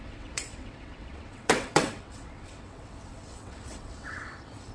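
A pipe lighter clicking while a pipe is lit: one light click, then two loud sharp clicks about a third of a second apart, over a low steady hum.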